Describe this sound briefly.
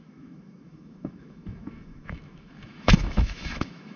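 Footsteps in sandals on a sandy, gritty dirt trail, crunching at an uneven walking pace.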